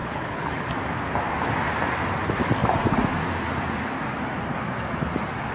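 Wind buffeting a moving phone microphone, a steady rumbling rush with stronger gusts about two and a half seconds in.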